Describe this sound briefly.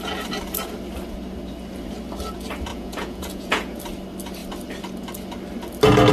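Light taps and clicks in a skillet as lobster meat is moved around the pan.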